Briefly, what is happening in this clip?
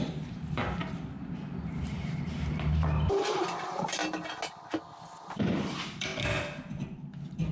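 Intermittent metallic clinks, clanks and knocks as a fuel-pump sending unit's steel tubing, clamps and pump body are handled and worked apart with hand tools on a workbench.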